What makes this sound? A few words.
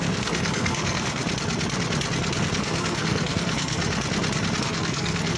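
stationary engine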